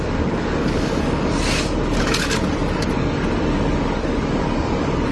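Steady low drone of an idling car heard inside the cabin, with two short rustles of a paper pastry bag about one and a half seconds in and a light click a second later.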